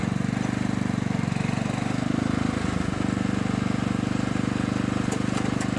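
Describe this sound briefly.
Lawnmower engine running continuously while pulling a plough through garden soil.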